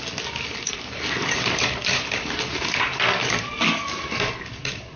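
Small plastic drip-irrigation fittings and emitter stakes clattering and clicking against each other as they are handled and rummaged through in a plastic bag, in irregular clicks with a few louder knocks.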